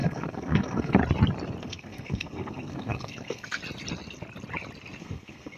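Many tilapia splashing and thrashing at the water surface in a crowded net cage, a busy patter of small splashes that is loudest at first and gradually dies down.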